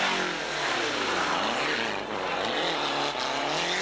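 Rally car's engine running at high revs as it takes a corner, its pitch falling and rising several times as the driver comes off and back on the throttle.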